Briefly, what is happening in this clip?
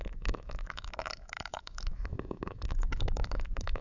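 ASMR straw 'brain-sucking' trigger.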